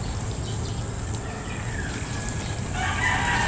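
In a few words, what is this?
rooster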